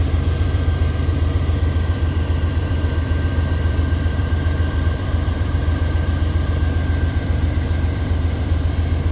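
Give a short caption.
Diesel-electric freight locomotive engine running steadily.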